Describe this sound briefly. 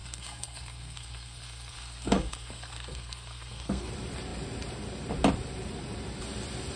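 Shredded cabbage and canned tuna sizzling in a frying pan while a wooden spoon stirs them.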